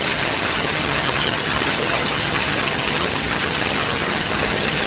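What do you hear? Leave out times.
Water jets from stone dragon-head spouts falling and splashing into a pond in a steady, unbroken rush.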